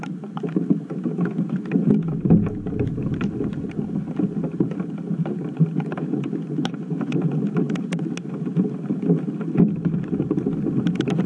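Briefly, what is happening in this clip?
Rain and hail pelting the GoPro camera and the wooden deck around it.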